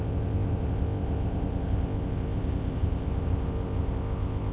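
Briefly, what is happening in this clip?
Cessna 172S Skyhawk's four-cylinder Lycoming engine and propeller running steadily at climb power, heard inside the cabin.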